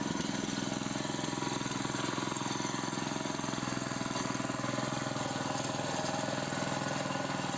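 Walk-behind tractor's small engine running steadily, with a rapid even putter, driving the machine along at the slower ground speed given by its newly changed belt pulley.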